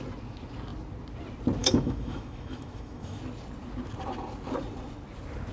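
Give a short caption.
Sticks of firewood being pushed and shifted into a small wood-fired stove under an iron griddle.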